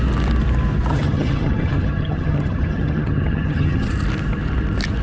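Wind buffeting the camera microphone over choppy water lapping around a kayak. A single sharp click comes about four and a half seconds in.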